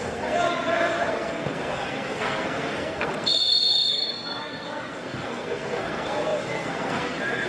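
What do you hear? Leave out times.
Voices calling out in a large gymnasium hall during a wrestling bout, coaches and spectators shouting over one another.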